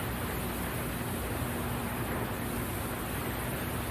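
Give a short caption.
Cessna 172 single-engine piston airplane in flight on a low approach: the engine and propeller drone steadily, with a constant rush of airflow over it.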